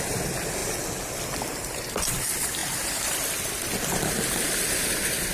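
Small sea waves washing and lapping against shoreline rocks, with wind on the microphone, and one sharp click about two seconds in.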